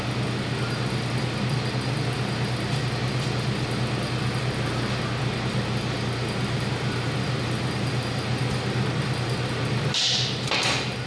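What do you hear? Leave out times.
Steady low machine hum throughout.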